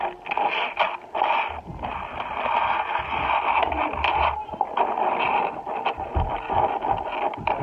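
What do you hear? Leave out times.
Small magnetic balls clicking sharply now and then as they are snapped onto a ring of balls, over a steady, muffled, tinny background sound.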